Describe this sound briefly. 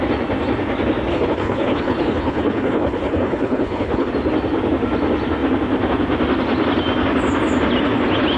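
Steam locomotive hauling a train of coaches, approaching and growing steadily louder.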